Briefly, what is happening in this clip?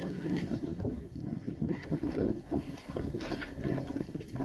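Wind buffeting the microphone and water moving against the hull of a small open boat at sea, with occasional sharp knocks.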